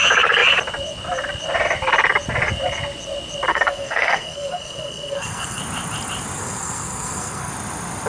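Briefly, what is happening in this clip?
Black-spotted frogs (Pelophylax nigromaculatus) calling.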